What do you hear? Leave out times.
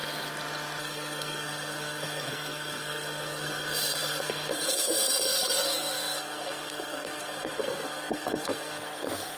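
Underwater scuba sound: a diver's regulator breathing.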